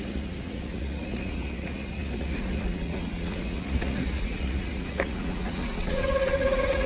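Mountain bike rolling down a sandy dirt singletrack: a steady low rumble of the tyres over the dirt, with one sharp knock about five seconds in. Soon after comes a brief, steady squeal of the brakes lasting about a second, heard as the bike slows for a turn.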